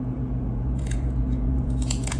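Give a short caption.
Plastic pry pick clicking and snapping against the edge of an iPod touch's screen and frame as the glued screen is worked loose.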